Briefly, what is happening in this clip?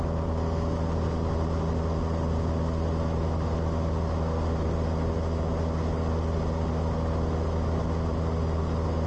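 Cessna 172's piston engine and propeller running at steady power, a constant loud drone with no change in pitch, heard in the climb-out after takeoff.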